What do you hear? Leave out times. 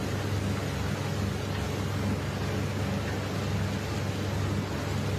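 Heavy engine running steadily under a constant rushing noise, while crushed iron ore is unloaded from a barge.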